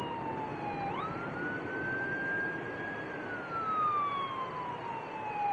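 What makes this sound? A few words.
siren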